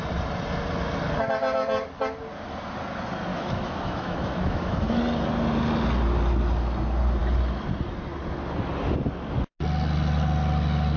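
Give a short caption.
Heavy diesel tractor-trailer trucks running past under load, their engines loud and steady. Air horns sound a few times.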